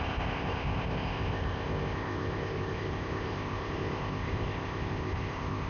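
Steady low rumble of an approaching freight train's diesel locomotive in the distance, with an even drone and no distinct events.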